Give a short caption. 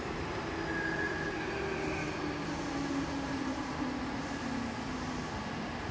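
Interior of a Meitetsu 100 series subway train in a tunnel: steady rumble of the running train with a motor whine that slowly falls in pitch as the train slows for the next station.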